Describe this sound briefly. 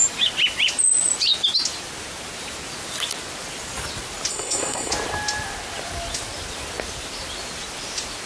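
European robin singing.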